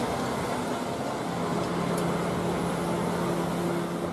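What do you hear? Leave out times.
Diesel engine of a MAN concrete mixer truck running as the truck drives slowly and turns.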